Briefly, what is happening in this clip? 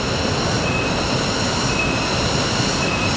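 Loud chorus of jungle insects.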